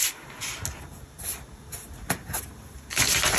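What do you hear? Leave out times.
Paper sticker sheet and planner pages rustling and crinkling in several short bursts, with small sharp clicks, as stickers are peeled off with tweezers and pressed down.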